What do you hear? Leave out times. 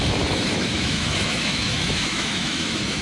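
Metre-gauge steam train of the Harz narrow-gauge railway passing close by, its coaches rolling past with a steady loud noise of wheels on rails.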